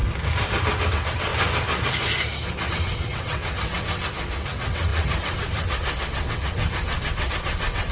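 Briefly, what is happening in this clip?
Rolled oats being shaken out of a plastic bag into a cup, a dry rustling that comes in quick, even pulses.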